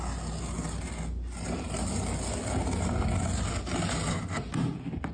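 Packing tape being pulled off a cardboard box, a steady tearing, rasping noise that grows louder through the middle, with one sharp snap near the end.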